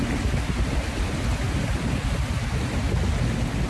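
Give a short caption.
Car driving through floodwater: a steady rush and wash of water churned up by the tyres, with a steady low hum underneath.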